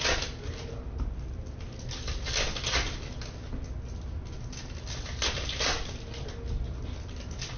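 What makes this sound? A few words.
trading cards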